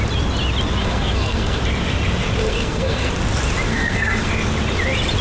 seems the crows became a bit nervous about the recordist's presence.
(SD702, Audio Technica BP4025)
Storkau, Germany, 19 May